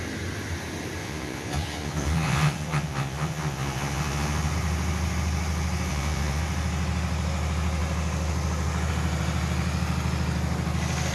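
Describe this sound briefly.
Mitsubishi-engined diesel generator set in a soundproof canopy, started from its controller.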